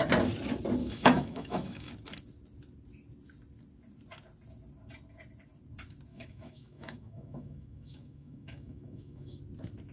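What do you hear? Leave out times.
A metal headliner tack strip being handled and fitted by hand into a car's rear-window opening.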